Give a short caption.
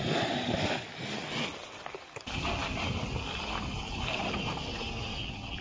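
An electric dirt bike riding through swamp water and mud, with splashing and churning water.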